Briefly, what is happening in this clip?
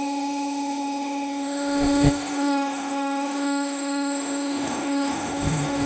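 Small DC motor water pump running with a steady whine, fed from a 12 V step-down transformer.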